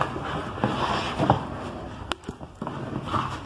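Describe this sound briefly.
Hardcover book with a paper dust jacket being handled and opened: irregular rustling of paper and cover.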